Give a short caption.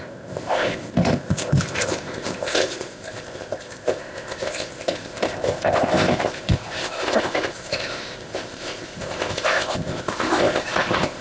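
Hands handling and opening a cardboard trading-card box and its foil-wrapped card packs: fairly quiet, irregular crinkling and rustling with light cardboard taps.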